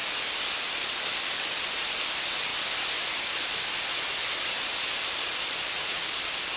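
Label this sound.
insects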